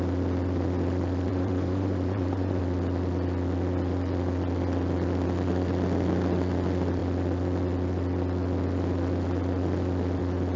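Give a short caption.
Bombardier Q400 Dash 8 turboprop in flight heard from inside the cabin: its six-blade propellers and Pratt & Whitney PW150A engines give a steady low drone, with several fainter steady tones above it, over a rush of air noise.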